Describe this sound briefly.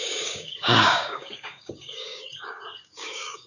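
Close-up mouth sounds of a person eating extremely spicy instant noodles.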